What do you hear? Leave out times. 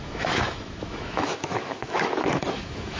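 Rustling and handling of nylon snowmobile clothing and bedding, with scattered small clicks and crinkles.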